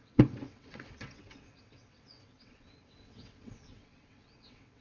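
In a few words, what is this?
rabbits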